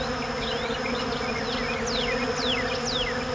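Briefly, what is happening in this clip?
Swarm of bees buzzing in a steady, even hum as they work flowering corn tassels.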